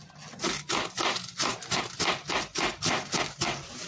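Kitchen knife chopping a head of cabbage on a plastic cutting board: a quick, even run of sharp cuts, about four a second, starting about half a second in.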